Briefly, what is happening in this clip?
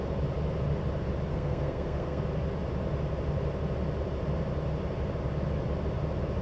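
Cabin drone of a New Flyer Xcelsior XD60 articulated diesel bus, heard from inside the passenger compartment: a steady, even low rumble.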